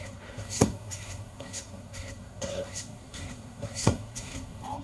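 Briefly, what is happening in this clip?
Homemade Arduino wire cutting and stripping machine working through a batch.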